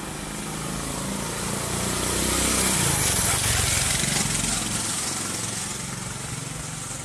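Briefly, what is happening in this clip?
A motor vehicle passing close by.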